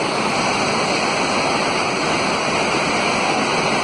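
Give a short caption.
The Rhine Falls, a broad river waterfall, pouring over rocks: a steady, unbroken rush of churning white water.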